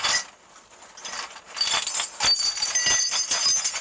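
Metal prosthetic leg parts clinking and rattling together as they are handled and lifted in a bag, with the bag rustling. The clatter is sparse at first and becomes dense and continuous from about two seconds in, with short ringing metallic notes.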